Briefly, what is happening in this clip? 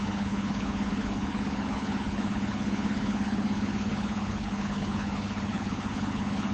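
A steady low hum runs unchanged, with a faint even hiss above it.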